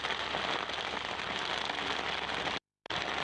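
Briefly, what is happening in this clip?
Steady rushing wind and road noise from riding in a moving vehicle, loud on the camera's microphone.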